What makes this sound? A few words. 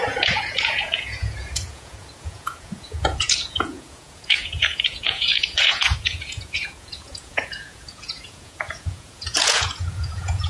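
ambience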